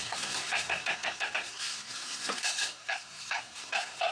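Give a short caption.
Crinkle-cut knife chopping green mango on a wooden cutting board.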